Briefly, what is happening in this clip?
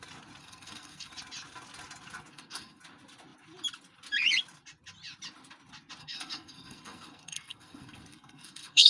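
Small finches bathing in a shallow metal water dish: repeated short bursts of splashing and wing fluttering, with a few sharp chirps.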